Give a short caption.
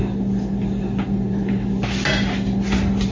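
A few scattered clinks and knocks of kitchen utensils and containers.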